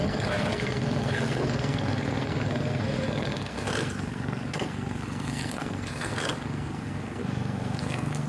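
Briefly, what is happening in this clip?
Small boat's motor running steadily at low speed.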